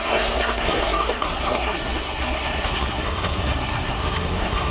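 Radio-controlled speedboat's motor whining at high revs as it runs across the pool, fading out about two seconds in as the boat moves away. Under it, a steady rushing hiss and a constant low rumble.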